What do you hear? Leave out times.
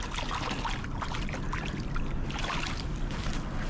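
Scattered small crunches and clicks of gravel on a rocky shoreline, irregular and light, over a faint steady background.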